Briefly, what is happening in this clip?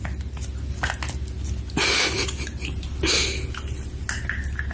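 A small dog gnawing and chewing on a hand-held chew.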